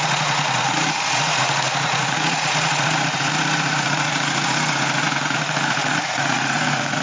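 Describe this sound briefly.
Vincent Black Shadow's 998 cc V-twin engine idling steadily, with a slightly uneven beat.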